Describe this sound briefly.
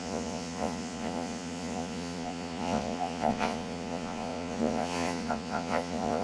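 Boat motor running steadily at trolling speed, a constant low hum.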